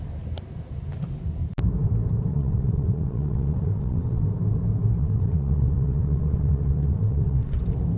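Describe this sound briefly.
Steady low road and engine rumble of a car at highway speed, heard from inside the cabin.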